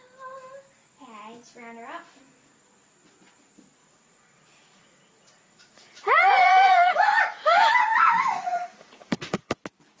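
A young girl gives a loud, high-pitched, wordless scream that starts about five and a half seconds in and lasts about three seconds, wavering in pitch. It is followed near the end by a few sharp knocks.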